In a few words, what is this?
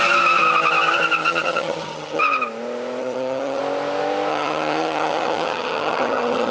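car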